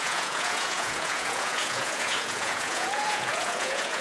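Audience applauding steadily, a dense patter of clapping, with a voice briefly heard over it about three seconds in.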